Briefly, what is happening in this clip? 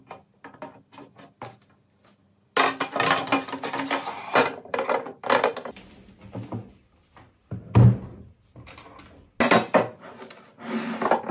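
Cardboard box and paper packing being handled and opened: irregular rustling, scraping and light knocks.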